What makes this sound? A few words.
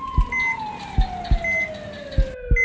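siren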